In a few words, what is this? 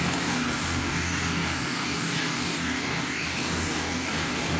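lawn mower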